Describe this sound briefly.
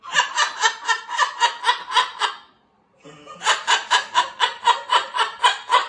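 Jubilee hybrid macaw imitating a human laugh.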